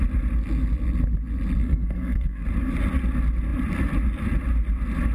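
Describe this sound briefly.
Steady rush of wind and wet-road noise picked up by a bike-mounted GoPro in its waterproof case at racing speed, with a heavy low rumble.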